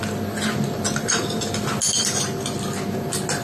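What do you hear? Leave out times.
A spoon clinking and scraping on a plate as people eat, a few scattered clicks.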